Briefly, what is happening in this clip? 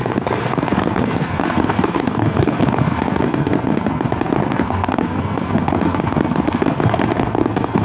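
Aerial fireworks shells bursting in a dense, unbroken barrage, with many sharp reports and crackles overlapping and no pause between them.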